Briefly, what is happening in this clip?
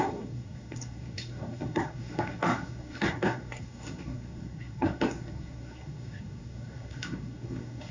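A metal spoon clinking and scraping against stainless steel bowls while eating, about a dozen short sharp clinks at irregular intervals.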